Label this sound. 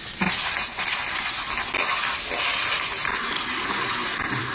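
milk frother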